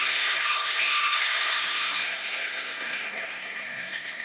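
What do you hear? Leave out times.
The factory DCC sound decoder of a Mantua 0-6-0 Pennsylvania saddle tank switcher sounding its steam whistle through the model's small speaker. It gives a short blast.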